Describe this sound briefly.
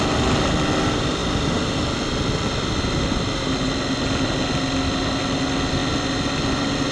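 Onboard sound of a Honda Gold Wing motorcycle under way: a steady engine drone mixed with wind and road noise.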